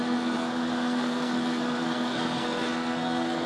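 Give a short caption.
Self-propelled forage harvester chopping maize, with a tractor and silage trailer running alongside it: a steady machine drone with a constant hum, growing slightly louder as they draw closer.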